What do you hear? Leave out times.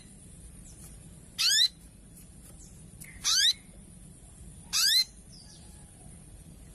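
Olive-backed sunbird calling.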